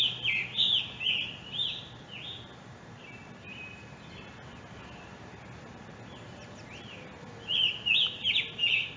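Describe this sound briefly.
A faint, steady stream-like hiss.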